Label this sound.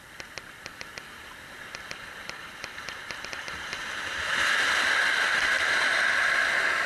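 river rapid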